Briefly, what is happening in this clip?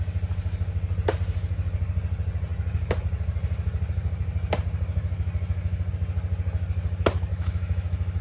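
A small engine running steadily with an even low pulse.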